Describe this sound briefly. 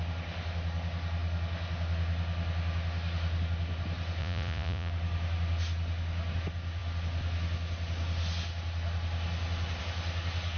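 Diesel freight locomotives running, a steady low engine drone that grows gradually louder.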